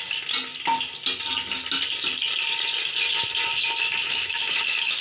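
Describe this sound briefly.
Whole spices (cinnamon, cloves, cardamom and bay leaves) sizzling in hot oil and ghee in an aluminium pressure cooker, being tempered until they brown.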